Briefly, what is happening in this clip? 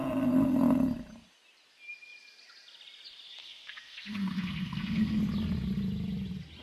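American bison bellowing.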